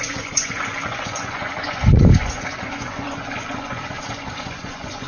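Potato nuggets deep-frying in hot oil in a kadhai: a steady sizzling hiss. About two seconds in there is a single dull, low thump.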